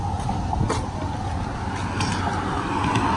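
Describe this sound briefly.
Cars passing close by on the roadway.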